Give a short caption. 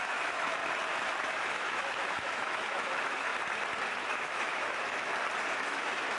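Audience applauding steadily, a long unbroken round of clapping for a teacher's award.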